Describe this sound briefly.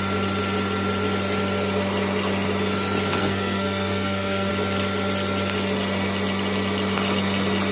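Steady low machine hum of running lab equipment, a buzz with a few fainter higher tones, with a few faint clicks of metal parts being handled.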